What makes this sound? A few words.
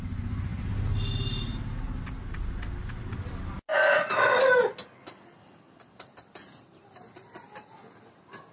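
rooster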